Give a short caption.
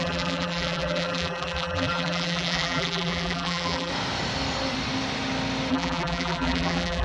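Volvo EC200E excavator's diesel engine running with a steady hum while the boom and bucket are worked.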